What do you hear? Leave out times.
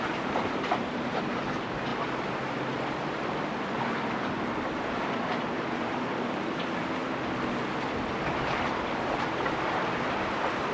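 Boat engines running steadily, with the wash of waves over them.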